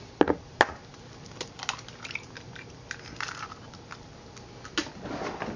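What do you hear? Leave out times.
Eggs being cracked and opened over a plastic mixing bowl: scattered sharp taps and small crunches of shell.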